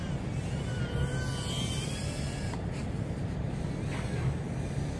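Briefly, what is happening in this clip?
Brushless motors of an LDARC ET100 micro racing quadcopter whining in flight, the pitch rising and falling with the throttle, over a steady low rumble.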